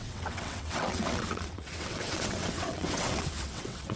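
Rummaging through trash in a dumpster: irregular rustling and knocks of bags, boxes and packaging being handled, over a steady low hum.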